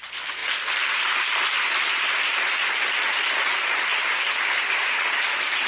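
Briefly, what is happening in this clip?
Audience applauding.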